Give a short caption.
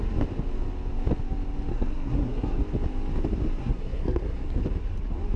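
BMW E92 M3's 4.0-litre V8 with an aftermarket X-pipe exhaust, heard from inside the cabin at track speed: the engine note rises and falls in pitch as it is driven hard, over a heavy low rumble of road and wind noise.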